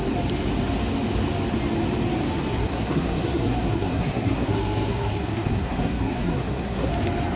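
Steady city street noise: a continuous low rumble, like traffic, with no distinct events.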